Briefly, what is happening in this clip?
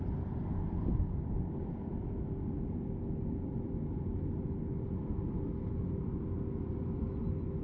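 A steady, low mechanical drone with a constant hum that does not change throughout.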